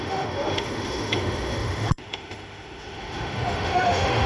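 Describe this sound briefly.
Light metallic clinks and taps of steel hand tools against a gear puller being fitted and tightened onto a gearbox shaft.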